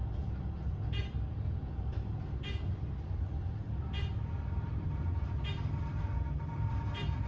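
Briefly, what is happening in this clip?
Westinghouse traction elevator, modernized by ThyssenKrupp, travelling upward at speed, heard from inside the cab.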